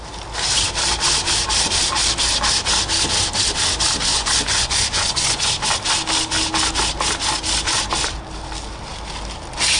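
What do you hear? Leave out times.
Wooden bowl spinning back and forth on a pole lathe, rubbed with a handful of its own shavings to burnish it.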